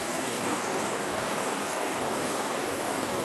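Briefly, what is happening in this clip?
Helicopter noise: a steady rotor and engine wash.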